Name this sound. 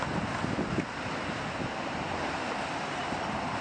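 water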